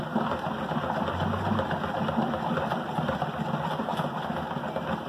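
A stick stirring foamy liquid soap in a plastic bowl: continuous sloshing and swishing, with a low steady hum underneath.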